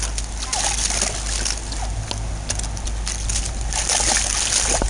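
A dog wading through a shallow, rocky stream, its feet splashing and sloshing the water in irregular bursts.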